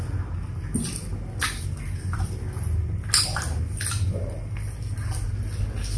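Eating barbecue-sauced fried chicken by hand: scattered wet bites, chewing and squishing as the meat is torn apart and bitten, over a low steady hum.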